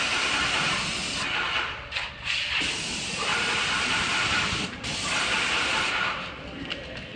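Graco Jet Roller hissing as pressurized paint is fed through it onto the roller cover, in three stretches with short breaks: through the first second and a half, then from about three to five seconds, then briefly again until about six and a half seconds.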